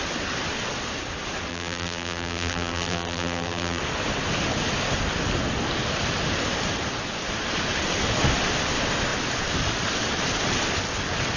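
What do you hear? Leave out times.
Rushing whitewater of the river Mur churning around a whitewater kayak in rapids, a steady loud roar of water with brief low splashes and thumps now and then.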